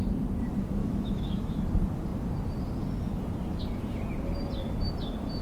Forest birds singing, trees rustling, then a plane humming above ruins it all.
Recorded with Zoom H2n, 2CH, deadcat, handheld.